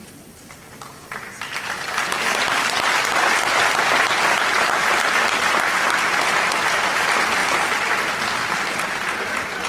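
Audience applauding. The clapping swells in about a second in after a brief lull and keeps up steadily, easing slightly near the end.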